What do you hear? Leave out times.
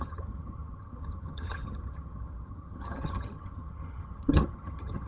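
A hooked bass thrashing and splashing at the water's surface beside a kayak.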